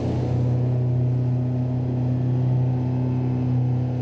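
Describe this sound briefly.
Mariner 115 hp outboard engine running steadily at cruising speed, with the rush of water from the boat's wake.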